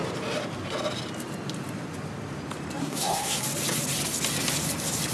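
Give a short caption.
Hand sanding with a sanding block over a stripped teak tabletop (150-grit stage).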